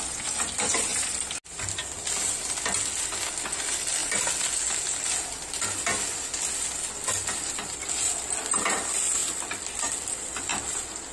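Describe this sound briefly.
Steel spatula stirring and scraping a dry fry of brinjal pieces, cashews and peanuts around a stainless steel kadai, with frequent clinks of metal on metal over a steady sizzle of hot oil.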